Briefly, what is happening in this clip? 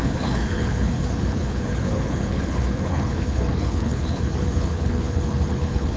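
Interior cabin noise of a Waratah double-deck electric train running along the line: a steady low rumble of wheels on track with a thin steady hum over it.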